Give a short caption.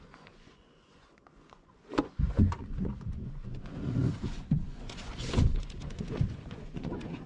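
Canoe being tipped down off the shoulders and set on dry brush: the hull knocks and thuds, with crackling and rustling of dry leaves and twigs and footsteps underfoot.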